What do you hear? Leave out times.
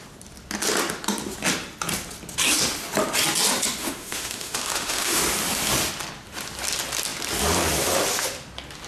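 Cardboard packaging being opened and handled, with the contents sliding out of the box and plastic wrapping rustling.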